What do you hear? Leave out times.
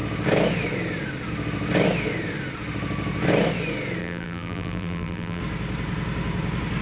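2016 Indian Scout's 1133cc V-twin, freshly started, idling steadily on its standard exhaust.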